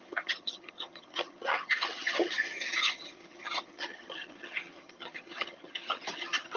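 Crunching and chewing of a crispy breaded fried chicken cutlet, the crust crackling as pieces are torn off by hand; a run of irregular crunches and clicks.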